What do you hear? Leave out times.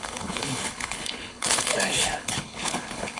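Bamboo-slat rug being handled and laid on the floor: the slats click and clack with a rustle.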